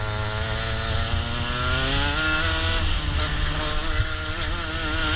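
Racing kart engine heard from onboard at speed, its pitch climbing steadily for nearly three seconds under acceleration, then wavering and dipping as the driver comes off the throttle for the next corner. Wind rumbles on the microphone underneath.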